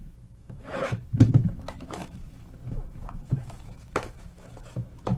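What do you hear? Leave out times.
Plastic shrink wrap being torn and crumpled off a sealed trading-card hobby box: faint, scattered crinkles and tearing crackles.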